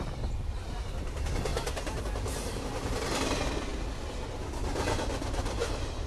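Norfolk Southern train rolling on the main line: a steady low rumble, with wheels clicking over the rail joints in short runs partway through.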